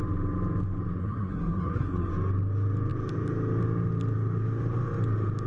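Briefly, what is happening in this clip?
Powerboat engine running at speed, a loud steady drone heard from the open cockpit.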